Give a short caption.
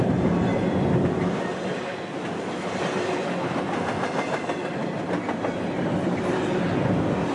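Double-stack intermodal well cars of a freight train rolling past close by: a steady rumble and rattle, with wheels clacking over rail joints.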